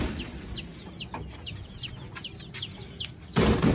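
Chicks peeping: short, high chirps falling in pitch, about three a second. About three and a half seconds in, a few loud knocks as a wooden chick cage is set down on the ground.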